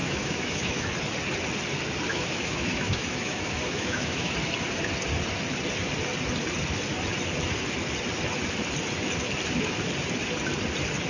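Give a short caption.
Many small fountain jets splashing steadily into a shallow pool, a continuous trickling patter of falling water.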